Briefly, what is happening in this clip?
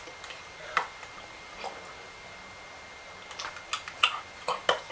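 A woman whispering quickly, with sharp mouth clicks and lip smacks between the words.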